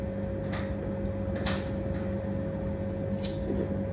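A person drinking a thick milkshake from a plastic blender cup, with a few faint short sips or mouth clicks, over a steady low electrical hum.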